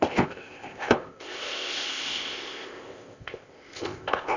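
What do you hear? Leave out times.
Small nail-polish bottles and jars clicking and clattering as they are handled.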